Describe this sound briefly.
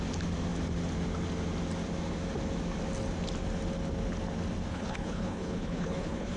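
Wind buffeting the microphone over water lapping at a kayak as it is paddled, with a distant motorboat engine giving a faint, steady hum.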